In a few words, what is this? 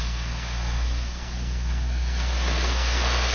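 ocean waves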